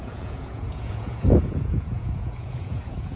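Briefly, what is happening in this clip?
Wind buffeting the microphone: a steady low rumble with uneven gusts.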